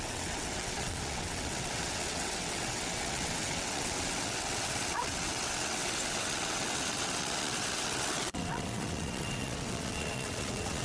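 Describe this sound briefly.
Steady, loud rush of ocean surf, with a few brief dog yips and whines from Brittany spaniels heard faintly over it.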